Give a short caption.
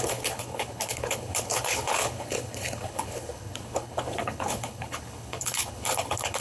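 Cardboard-and-plastic toy box packaging being handled and pulled open by hand.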